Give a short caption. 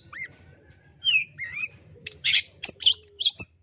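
Long-tailed shrike singing in bursts: rapid chattering phrases.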